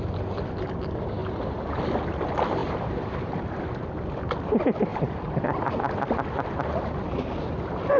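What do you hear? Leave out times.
Wind on the microphone and open water, over a steady low hum.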